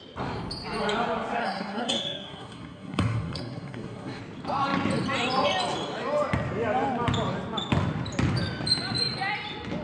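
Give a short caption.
Basketball game on a hardwood gym court: the ball bouncing and players and onlookers calling out.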